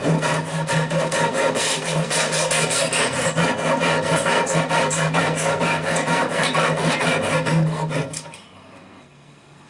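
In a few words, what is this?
hand saw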